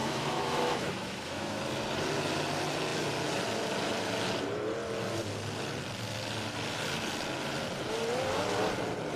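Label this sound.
car engine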